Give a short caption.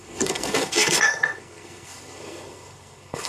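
Plastic-wrapped packets of clutch-kit bolts, springs and washers being handled and set down on a wooden table.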